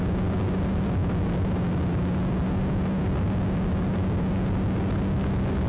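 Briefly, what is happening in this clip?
Small multirotor drone's electric motors and propellers humming at a steady pitch over a rush of noise.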